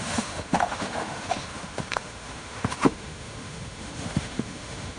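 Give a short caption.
Potatoes, an onion and a bread bun set down one by one on a small wooden board: a series of light knocks.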